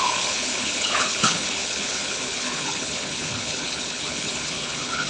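Onion-tomato purée and ginger-garlic paste sizzling steadily in oil in a pressure cooker, the masala being fried down (bhuna). A single short click about one and a half seconds in.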